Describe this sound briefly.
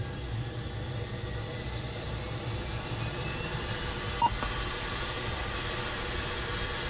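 An ATR 600 turboprop engine starting, heard from the cockpit.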